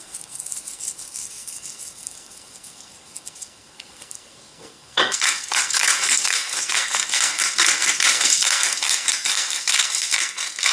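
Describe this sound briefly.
A table knife scraping cream cheese across toast.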